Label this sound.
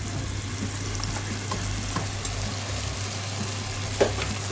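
frying food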